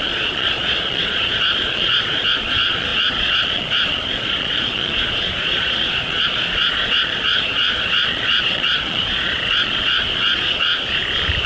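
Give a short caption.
Dense chorus of frogs calling from flooded rice paddies.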